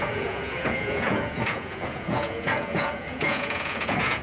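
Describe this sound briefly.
Hv1 steam locomotive rolling slowly, its driving wheels and coupling rods giving irregular metallic knocks and clicks on the rails.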